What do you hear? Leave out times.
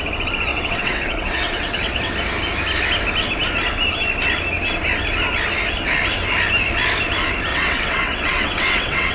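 Many wetland birds calling over one another in a dense, unbroken chorus of short overlapping calls.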